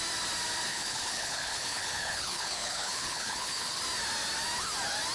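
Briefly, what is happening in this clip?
Tiny whoop micro FPV quadcopter's motors whining loudly, the pitch repeatedly rising and falling as the throttle changes in fast flight.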